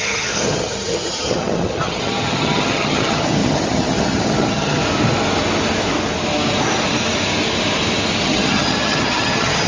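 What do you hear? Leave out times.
Daewoo Ace V400 vertical machining centre running: a steady loud hiss over a low machine hum, with the hiss changing and dropping briefly a few times.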